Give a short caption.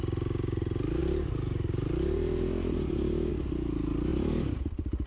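Honda CRF450R's single-cylinder four-stroke engine revving up and falling back again and again, in short bursts of throttle as the dirt bike is worked over rocks.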